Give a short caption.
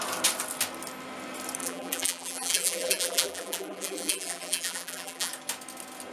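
Coin pusher arcade machine: metal coins clinking and clattering as they drop onto the playfield and are pushed against the piles, many small clicks in a row over a steady background hum.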